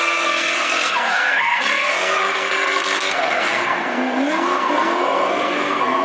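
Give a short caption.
BMW E30 drift car sliding sideways. Its engine is revving hard, the pitch rising and falling over and over, over a continuous screech of spinning, smoking rear tyres.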